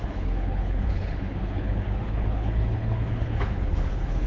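Scania K230UB bus's rear-mounted five-cylinder diesel engine running while the bus drives, heard from inside the passenger cabin as a steady low drone with road noise. A brief click about three and a half seconds in.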